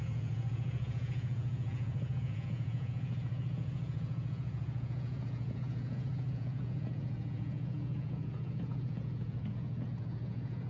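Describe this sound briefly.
Diesel locomotives, Class 50 50015 among them, working hard at steady power as they haul a passenger train up a steep 1-in-36 gradient.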